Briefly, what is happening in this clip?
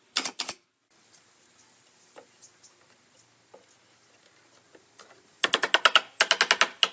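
Pneumatic F30 brad nailer firing nails into pine boards.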